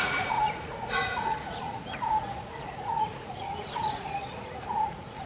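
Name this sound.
bird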